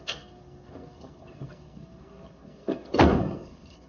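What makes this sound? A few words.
door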